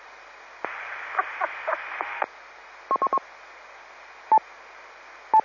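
FM two-metre repeater channel carrying short tone beeps: a burst of radio hiss with brief chirps, then a quick run of short beeps and two single beeps a second apart near the end.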